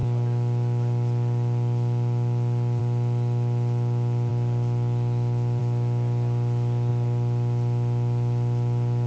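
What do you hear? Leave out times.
Steady electrical hum with a buzzy stack of overtones, unchanging throughout, typical of mains hum on an audio line.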